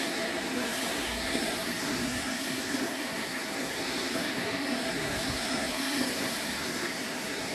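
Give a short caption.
Shark upright vacuum cleaner running steadily as it is pushed across a shag rug: a constant motor tone over the rush of air.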